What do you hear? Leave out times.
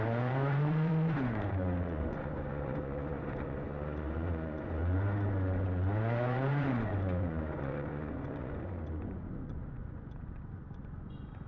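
Honda Gyro Canopy's two-stroke scooter engine running through a Moto Repair Galuz II expansion-chamber exhaust.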